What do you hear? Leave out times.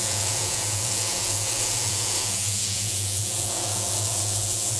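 Loud, steady machine-like drone: a deep constant hum with several held tones above it and a strong high hiss.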